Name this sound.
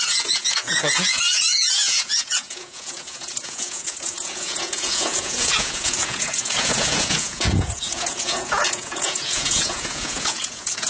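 parrot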